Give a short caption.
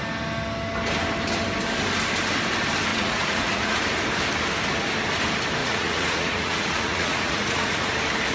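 Horizontal hydraulic waste-paper baling press running.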